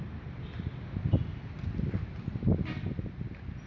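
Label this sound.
traffic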